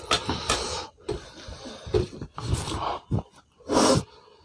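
Mouth sounds of people eating rice and chicken curry by hand: irregular wet chewing and smacking with short noisy breaths, the longest about four seconds in.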